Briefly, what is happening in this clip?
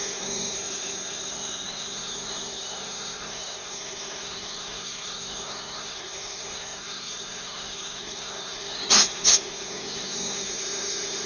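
CNC router spindle running at speed while its small end mill cuts a wood board: a steady high-pitched whine with cutting hiss.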